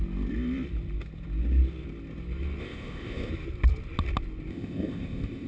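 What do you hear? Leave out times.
KTM 200 two-stroke dirt bike engine revving up and down as it is ridden along a rough trail, rising and falling with the throttle.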